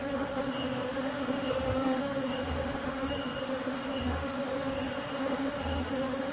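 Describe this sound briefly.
A swarm of Asian honeybees (Apis cerana) buzzing steadily as they fly around and into a hive box; the bees streaming into the box are the sign that their queen is already inside.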